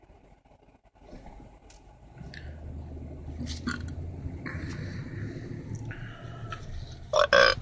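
A person lets out two loud burps near the end, the second one longer. Under them is the low running and road noise of the car, heard from inside the cabin as it drives off.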